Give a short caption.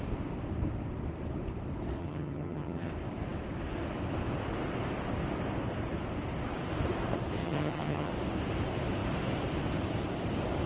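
Ocean surf breaking with wind buffeting the microphone: a steady, even rush of noise with no distinct events.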